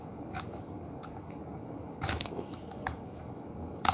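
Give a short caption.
Small flat-blade screwdriver prying at the plastic top cover of a DC magnetic contactor: a handful of sharp plastic clicks and snaps as the tip works the cover's latches.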